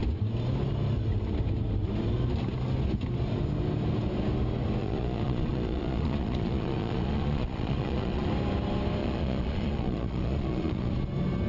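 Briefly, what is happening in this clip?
Steyr-Puch Pinzgauer engine and drivetrain running hard over a rough gravel rally stage, heard from inside the cab; the engine note rises and falls as the truck speeds up and slows.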